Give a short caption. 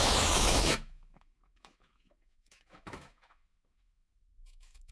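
Velcro hook-and-loop strips being peeled apart.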